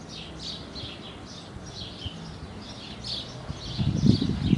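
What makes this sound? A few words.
birds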